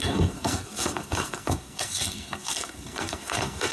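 Wire whisk beating thick pancake batter in a stainless steel bowl: quick, uneven clicks and scrapes of the wires against the metal, about four strokes a second.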